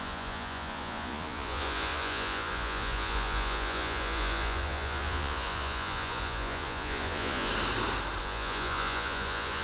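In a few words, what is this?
siren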